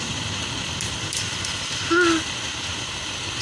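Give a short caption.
Steady low rumble of highway traffic.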